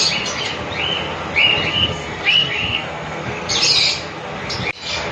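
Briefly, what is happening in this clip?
Alexandrine parakeets calling while they feed each other beak to beak: a quick series of short, repeated chirps.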